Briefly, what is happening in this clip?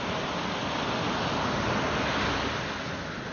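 Small sea waves breaking and washing up a sandy beach: a continuous rush of surf that swells and eases as each wave comes in.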